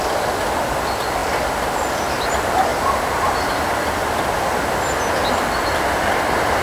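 A distant train approaching along an electrified line: a steady rail rumble that grows slightly louder towards the end. Faint short bird chirps sound now and then above it.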